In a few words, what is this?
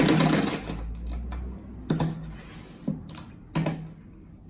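sewing machine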